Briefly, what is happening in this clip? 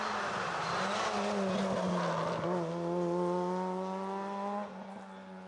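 Peugeot 106 S16 rally car's four-cylinder 16-valve engine running at high revs as the car drives through the bends.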